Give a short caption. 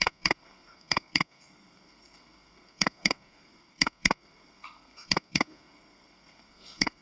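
Computer mouse button clicking.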